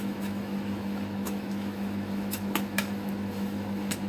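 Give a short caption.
Hand weeding in dry sandy soil: irregular scrapes, scratches and small clicks as a small hand tool digs and scrapes at weeds and the ground, a few sharper knocks among them. A steady low hum runs underneath throughout.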